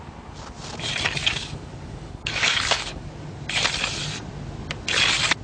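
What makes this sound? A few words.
scraping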